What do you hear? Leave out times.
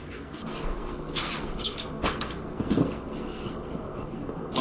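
Handling sounds: small plastic hooks clicking and knocking on a wooden tabletop and cloth rustling as an apron is hung on a chair.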